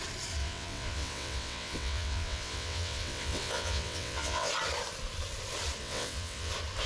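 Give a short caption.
A long metal spoon stirring small fish and tomatoes in a large metal cooking pot, scraping and knocking against the pot's sides many times over a steady sizzle of frying.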